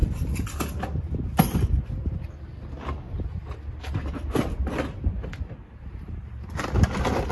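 Tools and cases being handled and packed away: an irregular run of knocks and rattles, loudest about a second in and again near the end, over wind rumbling on the microphone.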